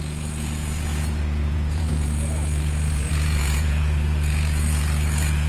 Poznan, Fredry Str. near one of many university buildings - road works at Fredry
a few construction workers squads operating their drills, pneumatic hammers and other pressurized tools, fixing the pavement
Poznań, Poland, 18 July 2012, ~11:00